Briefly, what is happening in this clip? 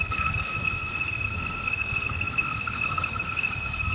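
On-car brake lathe spinning a brake rotor and taking a final shallow resurfacing cut, a steady whine over a low rumble.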